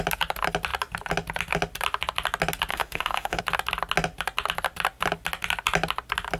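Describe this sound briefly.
Fast, continuous typing on a TM680 mechanical keyboard with factory-lubed Gateron Milky Yellow Pro linear switches on a steel plate, fitted with PE foam, the tempest mod and case foam.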